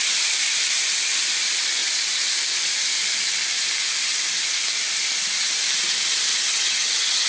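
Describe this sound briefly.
Pork chops sizzling in a cast-iron grill pan: a steady frying hiss.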